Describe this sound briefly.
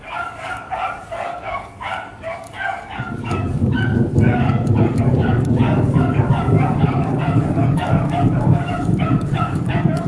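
A pack of beagles baying as they run a rabbit, quick overlapping cries that go from a few scattered ones to a steady chorus.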